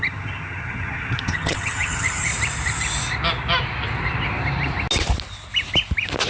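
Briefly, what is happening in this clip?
A gosling peeping.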